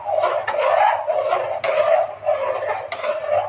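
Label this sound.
ladle stirring pot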